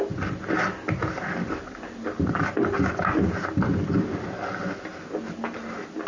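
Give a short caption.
Close-miked chewing and crunching of hard clay cubes coated in roasted clay paste.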